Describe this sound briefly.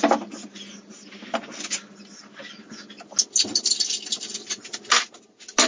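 Workbench handling noises.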